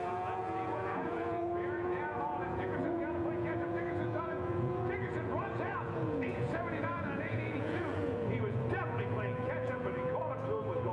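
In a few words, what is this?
motorcycle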